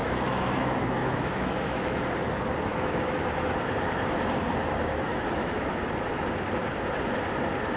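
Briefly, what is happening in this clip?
Diesel locomotive running, a steady mechanical noise with a constant hum.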